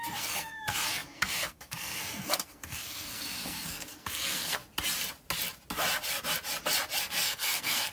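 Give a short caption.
Protective film on a diamond painting canvas being rubbed flat by hand and with a small tool, pressed back onto the adhesive: a series of dry, scratchy rubbing strokes.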